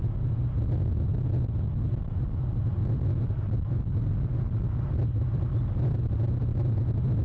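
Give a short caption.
Loud, steady low rumble of wind buffeting an outdoor webcam's microphone, with no distinct events.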